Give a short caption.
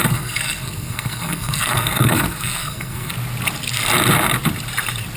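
Kayak paddle strokes.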